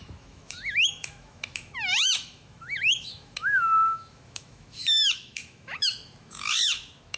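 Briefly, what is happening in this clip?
Indian ringneck parakeets calling: loud, sharp squawks that sweep quickly up and down in pitch, repeated in clusters with short pauses.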